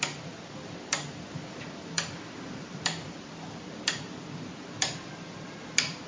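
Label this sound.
relay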